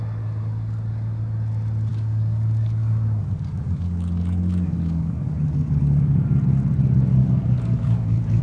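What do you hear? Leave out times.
Supermarine Spitfires' Rolls-Royce Merlin V-12 engines running at high power on takeoff and low passes along the runway.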